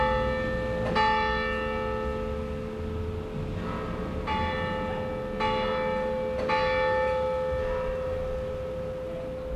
Saint Laurent dAigouze - Place de la République.
The Bells, minidisc recording from 1999.